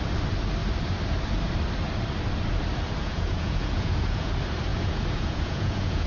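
Steady rush of white-water river rapids heard through an open car window, mixed with the rumble of the car driving slowly alongside.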